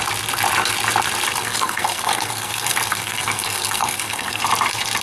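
Hot cooking water and boiled noodles poured from a pot into a stainless-steel colander, the water splashing and draining through the holes as a steady pour with small irregular spatters: draining the noodles.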